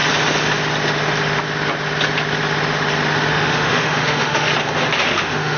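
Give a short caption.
Heavy diesel machinery running: a crawler bulldozer's engine hums steadily as it pushes rubble, with scattered knocks. After a sudden cut, a dump truck's engine runs louder while its bed is raised to tip its load.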